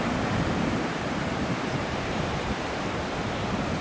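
Ocean surf breaking steadily on a sandy beach, with wind buffeting the microphone.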